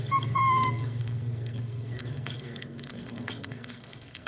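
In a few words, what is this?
monkey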